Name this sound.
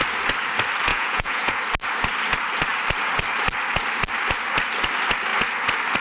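audience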